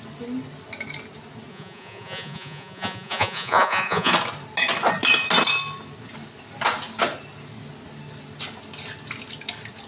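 Kitchen clatter of metal utensils and cookware: a burst of loud clanks and rattles about three to five and a half seconds in, two more clanks about a second later, then lighter clinks and scrapes of a spatula in a steel wok near the end.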